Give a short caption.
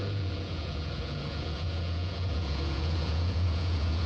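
Kenne Bell–supercharged 6.2-litre V8 of a 2010 Chevrolet Camaro SS, breathing through long-tube headers and a Flowmaster American Thunder exhaust.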